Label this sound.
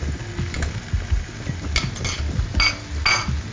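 frying pan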